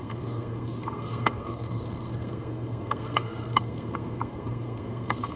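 A replaceable-blade straight razor fitted with a new Feather Professional Super blade scraping through lathered beard stubble in a series of short strokes with small crisp clicks. The blade is cutting easily. A faint steady low hum runs underneath.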